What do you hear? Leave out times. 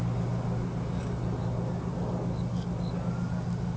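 Steady low drone of a helicopter's engine and rotor, unchanging throughout, with a few faint gliding tones above it.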